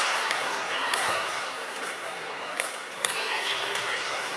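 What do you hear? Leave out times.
Table tennis balls clicking off bats and tables, irregular and overlapping as if from several tables at once, over voices chattering in a large hall.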